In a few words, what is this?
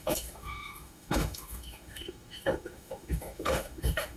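utensil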